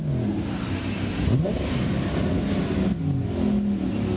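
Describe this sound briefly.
Several racing car engines idling together, with their throttles blipped over and over so the pitch jumps up and falls back many times, the revs of different cars overlapping.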